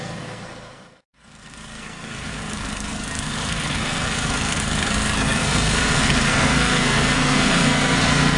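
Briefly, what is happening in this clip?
Gasoline snowblower engine running steadily over a steady hiss.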